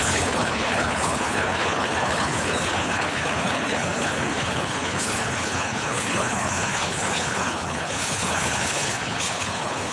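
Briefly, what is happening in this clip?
Double-stack intermodal freight train rolling past: a steady rumble and clatter of steel wheels on the rails.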